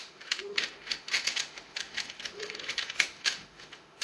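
Quick, irregular clicks and light rattling of a camera tripod's head and a small mount being handled and fitted together.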